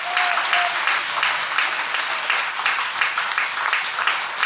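Congregation clapping in unison as a hand clap of worship, a steady beat of about three claps a second.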